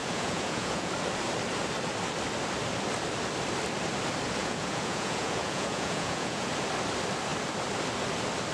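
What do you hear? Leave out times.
Steady, even rushing noise like running water, unchanging throughout.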